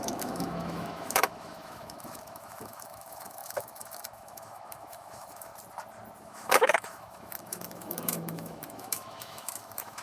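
Small parts clicking and rattling as gloved hands pick components and wire pieces out of a stripped VCR's plastic chassis. There are light scattered clicks throughout, with a sharp clack about a second in and a short cluster of louder clatter near seven seconds.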